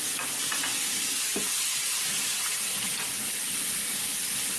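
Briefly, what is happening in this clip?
Tap water running steadily as cucumbers are washed under it, coming on abruptly, with a few faint light knocks from handling.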